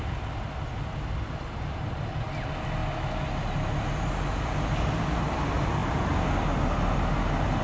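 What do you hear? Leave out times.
Cars passing on the street over the steady low rumble of a fire engine's diesel engine idling.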